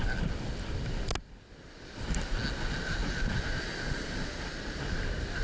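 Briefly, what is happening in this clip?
Ocean surf breaking on a sand beach, with wind buffeting the microphone.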